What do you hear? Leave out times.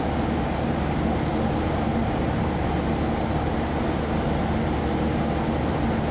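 Large CNC single-column vertical turret lathe running, a steady mechanical hum with a low drone that holds the same level throughout.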